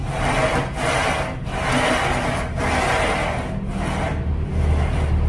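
The white carriage of a DIY CNC foam cutter is slid back and forth by hand along its black rail, its wheels rolling with a rasping rub in repeated strokes.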